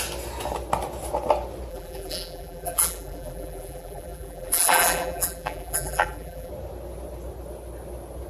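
Scattered clicks and clinks of kitchen things handled on a counter: a wire whisk against a glass mixing bowl and a plastic almond-milk carton. The loudest clatter comes about four and a half seconds in, with a few lighter clicks just after.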